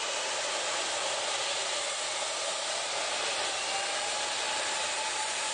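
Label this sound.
jet engine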